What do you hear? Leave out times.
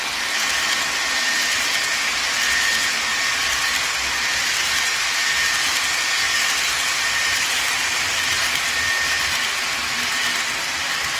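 HO scale model freight cars rolling along the track: a steady rolling rattle of small metal wheels on rail, with a thin high whine that fades in and out.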